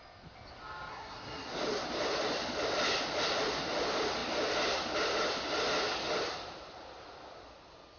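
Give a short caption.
A JR East E233-series electric commuter train passes close by with rapid wheel clatter over rail joints and points.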